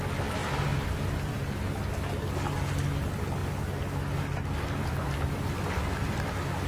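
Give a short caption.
Seaside ambience: small waves on the shore and wind on the microphone, over a steady low hum.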